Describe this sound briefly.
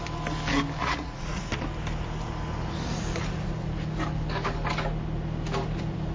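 An engine runs steadily at an even pitch throughout, with scattered knocks and clatter from equipment being handled.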